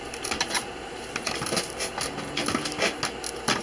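Irregular light clicks and taps, about eight spread over a few seconds, with a faint steady background between them.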